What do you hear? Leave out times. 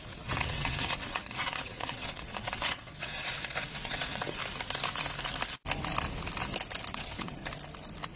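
Fresh banana leaves crinkling and rustling in a wok, with irregular small clicks, taps and scrapes as a thick paste is tipped onto the leaves and patted flat by hand.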